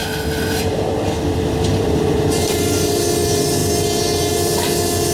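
Woodworking power-tool noise: a bandsaw running briefly, then a benchtop thickness planer with a steady machine tone, its planing noise setting in about two and a half seconds in as a thin board feeds through.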